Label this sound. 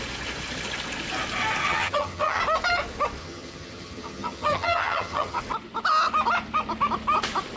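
chicken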